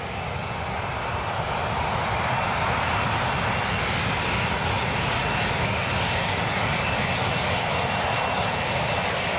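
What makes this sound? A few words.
jet airliner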